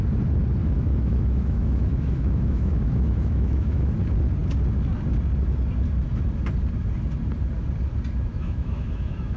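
Airbus A380 cabin noise during the landing rollout: a deep, steady rumble from the wheels on the runway and the engines, with a few light rattles. It eases off in the last few seconds as the airliner slows.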